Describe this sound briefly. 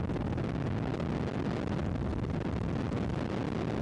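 Helicopter in flight heard from inside its cabin: a steady, loud rotor and engine noise.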